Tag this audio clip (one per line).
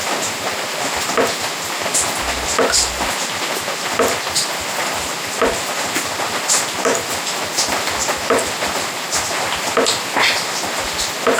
leak
rythm